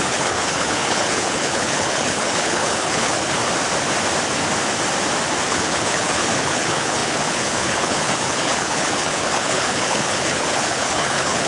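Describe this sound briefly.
Roaring River waterfall pouring and splashing over granite boulders: a loud, steady rushing of white water.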